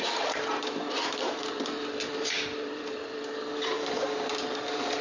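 Vertical slow juicer's motor running with a steady hum as apple pieces are fed in, with a few short crunches and knocks from the apples being crushed and cut on a wooden board, the loudest about half a second in.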